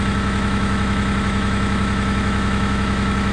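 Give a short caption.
A John Deere compact tractor's diesel engine running steadily, heard from the operator's seat, with a constant whine over the engine note.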